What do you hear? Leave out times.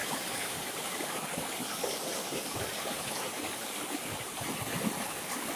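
Shallow rocky river flowing steadily, with small trickles and light splashes as fish on bamboo skewers are rinsed in the water.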